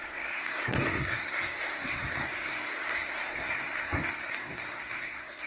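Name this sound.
audience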